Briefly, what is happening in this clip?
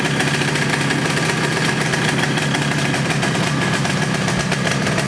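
Yamaha RD350's two-stroke parallel-twin engine catching right after a kick-start.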